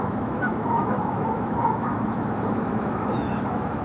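Geese honking in the distance a few times, with a short high bird call near the end, over steady outdoor background noise.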